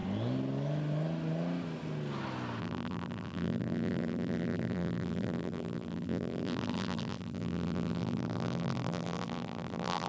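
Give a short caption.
Car engine revving up and down over and over as the car drifts.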